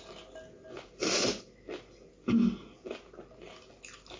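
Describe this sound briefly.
A metal spoon clinking and scraping against a glass bowl as chana chatpate is scooped up, several sharp ringing clinks, between stretches of chewing and breathing.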